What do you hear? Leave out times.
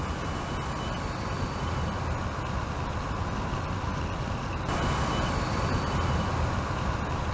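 Steady road noise of the Mercedes-Benz GenH2 hydrogen fuel-cell electric truck driving at speed: tyres rumbling on the road and wind rushing, with no combustion engine note.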